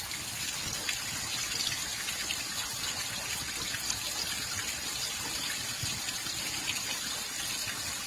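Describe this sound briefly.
Thin waterfall trickling and splashing steadily down layered rock ledges onto wet rock, with a constant patter of small drips.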